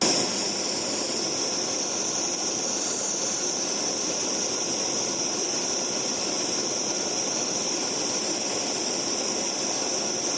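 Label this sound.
gas torch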